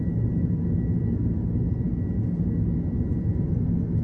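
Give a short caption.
Inside a jet airliner's cabin during the takeoff roll: a steady, loud rumble from the engines at takeoff thrust, with a thin steady high whine above it.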